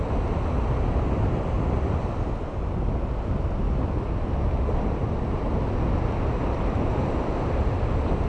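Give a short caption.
Wind buffeting the microphone, steady and loud, over the wash of surf breaking on a sandy beach.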